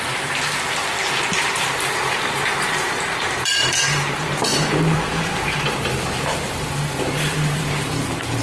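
Fried chicken pieces sizzling steadily in a frying pan as coconut milk is poured in, then stirred with a wooden spatula. A few sharp knocks of the spatula against the pan come around three and a half to four and a half seconds in, and once more near the end.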